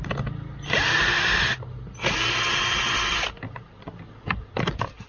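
Ingco cordless drill backing out the two bolts of an under-dash panel: two short runs of the motor, each winding up to a steady high whine, about half a second apart. A couple of sharp clicks follow near the end.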